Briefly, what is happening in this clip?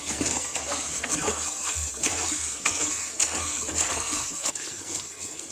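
Buttermilk pouring in a thick stream onto chopped leaves in a plastic drum, a steady gushing splash, with crickets chirring.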